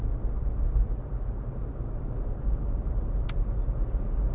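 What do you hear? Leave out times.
Steady low road and engine rumble inside a moving car. A few sharp clicks cut through it.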